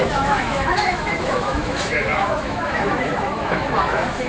貴陽街二段164巷, Taipei City - Traditional markets